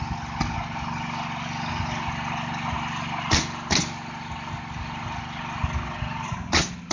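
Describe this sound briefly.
Pneumatic coil roofing nailer driving 1.5-inch coil nails into ridge cap shingles.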